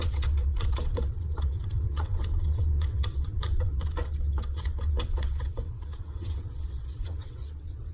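A wooden stick stirring a mixture in a paper cup, knocking and scraping against the cup's side in quick, irregular clicks that grow fainter near the end.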